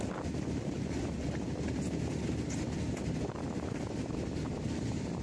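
Red plastic eel traps on a longline clattering and knocking against each other and the gunwale as they are paid out over the side of a fishing boat, a continuous rattle over a steady rumble.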